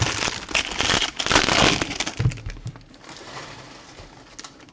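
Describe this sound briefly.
Foil trading-card pack wrappers being torn open and crinkled by hand, with irregular crackling and clicks.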